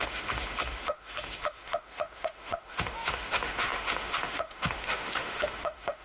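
Wood fire crackling, with sharp irregular snaps and pops several times a second.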